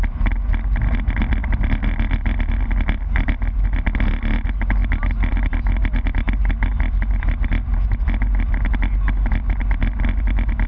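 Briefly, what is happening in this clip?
BMW E30 rally car's engine running steadily under way, heard from inside the cabin.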